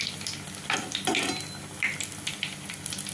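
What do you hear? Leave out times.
Sweet bonda batter balls deep-frying in oil on a medium flame: steady sizzling and crackling, with a few louder clacks as a slotted spatula turns them.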